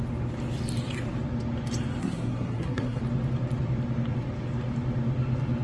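A spatula stirring a thick ketchup-based sauce in a bowl, making soft wet squishing and light scraping sounds over a steady low hum.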